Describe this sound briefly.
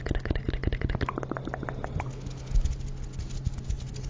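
ASMR hand sounds: hands moved and rubbed fast right at the microphone, making rapid clicks and taps.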